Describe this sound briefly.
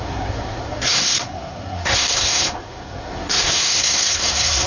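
Electric arc welding on a car body's underside. The arc crackles in bursts, a few short tacks first.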